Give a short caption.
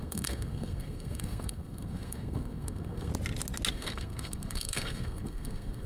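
Small wood campfire crackling with a few sharp pops.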